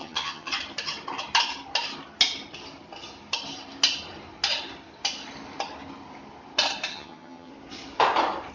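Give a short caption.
A spatula stirring and scraping in a stone-coated frying pan of chicken and potatoes.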